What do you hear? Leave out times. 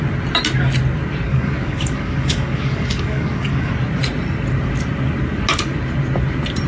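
Scattered light clinks of a spoon, plates and clam shells while eating.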